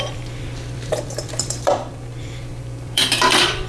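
Raw shrimp going from a metal colander into a stainless steel mixing bowl and being stirred through the marinade by hand: wet handling sounds and metal clinks, with a sharp clink about two seconds in and a louder clatter near the end.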